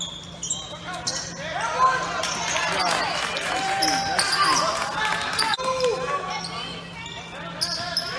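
Basketball game in a gym: the ball bouncing on the hardwood court, short high squeaks, and players and spectators calling out, all echoing in the hall.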